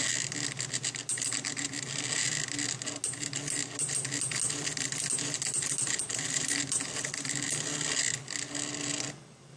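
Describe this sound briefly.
Homemade mini SCARA plotter arm running its stepper motors as it writes in pen, a steady whine with many quick clicks and ticks from the mechanism.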